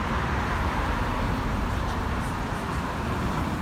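Steady road traffic noise from cars driving along a city street, a continuous hiss of tyres and engines with no single standout event.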